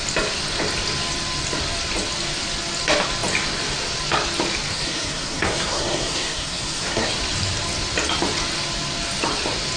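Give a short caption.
Batter-coated cutlets deep-frying in hot oil in a kadhai over a medium flame, on their way to golden: a steady sizzle with scattered sharp pops, while a wooden spatula stirs through the oil.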